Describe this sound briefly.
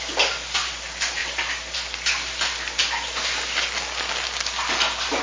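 Sugar poured from a plastic packet into a sugar canister, with the packet crinkling as it is handled.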